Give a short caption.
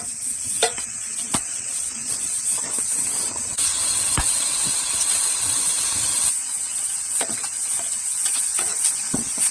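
Sliced meat sizzling and frying steadily in a frying pan over a wood fire, with scattered sharp clicks and knocks, as of utensils against the pan.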